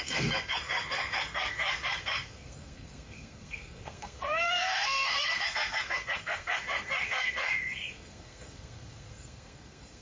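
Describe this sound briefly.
Decoy hen clucking in three bouts.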